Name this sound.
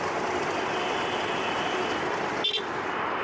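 traffic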